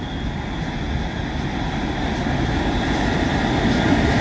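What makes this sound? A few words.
steam train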